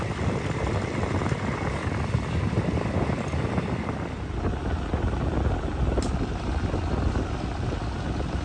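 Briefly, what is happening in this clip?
Drilling machine running with its bit cutting into a cast-iron engine block: a steady, rough grinding noise, changing abruptly a few times.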